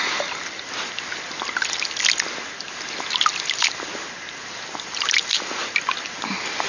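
Wet lake weeds being pulled up out of an ice-fishing hole and handled: faint squishing and dripping water with scattered small clicks. A short rush of noise near the end stops abruptly.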